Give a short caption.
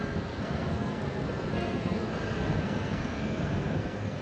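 A Vespa scooter's engine running while it is ridden, under steady wind rush on the microphone.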